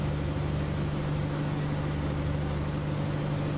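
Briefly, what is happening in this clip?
Boat engine running steadily at constant speed, a hum that holds one pitch throughout.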